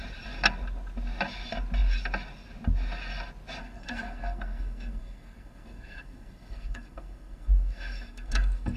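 Irregular clicks, knocks and rustling from a person moving about on a boat deck while handling a caught bass, with one sharp click just under half a second in, over a low rumble.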